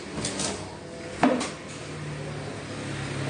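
An engine running with a low hum that grows steadily louder over the last two seconds, with a single brief knock about a second in.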